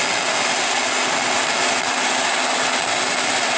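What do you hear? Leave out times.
RustBusters twin-wire arc spray gun spraying molten zinc with compressed air: a loud, steady hiss of air and arc, with a steady low hum underneath.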